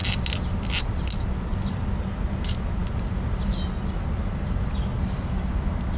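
Sharp metallic clinks and taps of hand tools on a Honda EX5 motorcycle engine's aluminium crankcase as it is taken apart, several in the first half, over a steady low hum.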